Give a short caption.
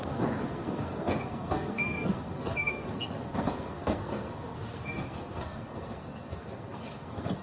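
Narrow-gauge steam train.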